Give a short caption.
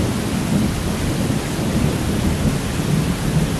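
Heavy rain falling steadily.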